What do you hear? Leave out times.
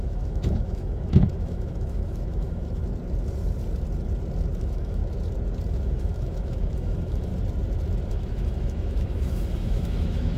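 Steady low rumble of a car and the traffic around it, heard from inside the cabin while waiting in traffic.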